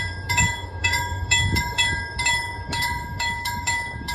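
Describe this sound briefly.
Swedish level-crossing warning bell ringing in quick, even strokes while the full barriers come down.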